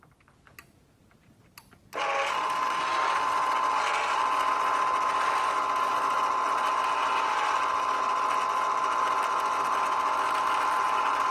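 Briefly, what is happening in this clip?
Hy-Gain CD-45II antenna rotator's motor and gear train running under the load of a five-band beam, giving a steady mechanical whine.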